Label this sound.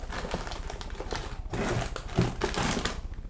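handling noise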